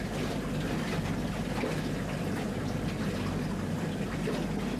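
Outboard motor running steadily with the boat under way, with water rushing along the hull.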